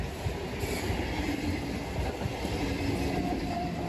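Steady loud rumble of a passing train, with a faint squeal near the end.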